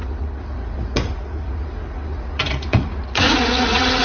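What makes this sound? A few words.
cordless drill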